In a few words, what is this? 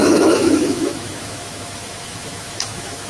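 breathing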